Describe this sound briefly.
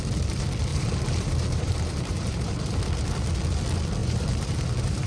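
Inside a car driving through heavy rain on a wet road: a steady low rumble of engine and tyres.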